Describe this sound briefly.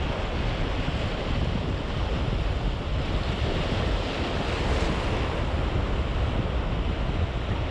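Small waves washing and breaking over a rocky shore, with wind buffeting the microphone in a steady low rumble.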